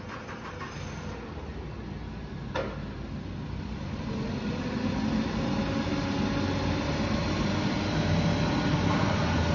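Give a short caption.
Cat 2C5000 forklift engine running.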